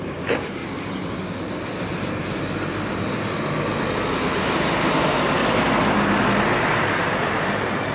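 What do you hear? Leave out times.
Street traffic with a tractor-trailer driving past.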